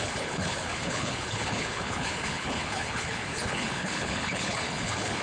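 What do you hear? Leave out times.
Passenger coaches of a long-distance train rolling past, their wheels clacking over the rail joints again and again.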